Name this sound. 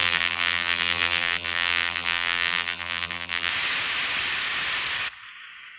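rain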